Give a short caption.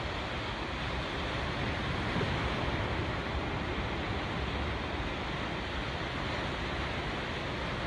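Sea surf breaking and washing over a boulder shore, a steady rushing noise, with some wind on the microphone.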